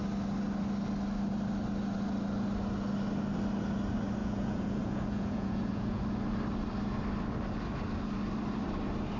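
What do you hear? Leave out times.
Heavy farm machinery engines running steadily: first a loud machine hum with a strong steady tone.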